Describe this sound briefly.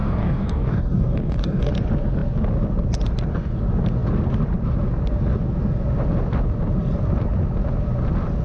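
Steady wind rumble on the microphone of a camera mounted on a road bike riding at race speed in a group, with a few scattered sharp clicks.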